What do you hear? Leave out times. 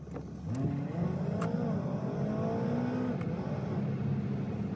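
Car engine and road noise heard from inside the cabin while driving.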